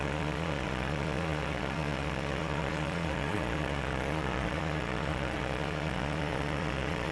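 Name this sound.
electrical hum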